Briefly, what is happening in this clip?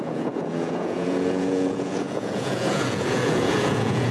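Trams and a car passing at a city tram junction.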